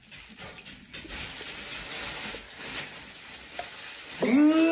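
A cracked coconut being worked apart by hand over a glass bowl: a steady rustling crackle of husk and shell. Near the end a voice lets out a loud, drawn-out 'ooh', rising and falling, with a sharp click in the middle of it.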